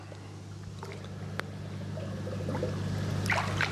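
Aerated koi pond water splashing and trickling, growing louder toward the end as a cuvette is dipped in, over a steady low hum. A single click comes about one and a half seconds in.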